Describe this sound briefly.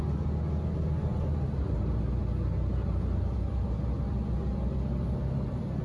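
Interior ride noise of a 2017 Gillig BRT transit bus underway: a steady low engine and road rumble, with a faint whine that slides up and down in pitch as the bus changes speed.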